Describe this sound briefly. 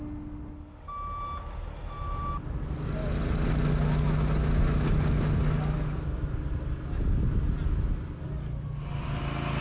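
Heavy equipment engines running.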